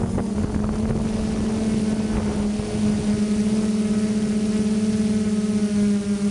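DJI F550 hexacopter's six motors and propellers humming steadily in flight, with wind rumbling on the onboard microphone.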